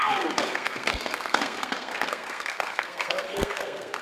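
Audience applauding a winning point, the clapping slowly dying away.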